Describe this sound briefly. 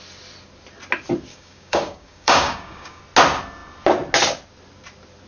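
Hammer knocking on a wooden block on a workbench.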